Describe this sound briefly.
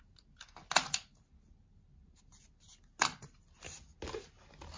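Handling noises of a small plastic X-Shot foam-dart blaster: sharp plastic clicks and short scraping and rustling sounds at uneven intervals as darts are loaded and the orange priming handle is pulled back.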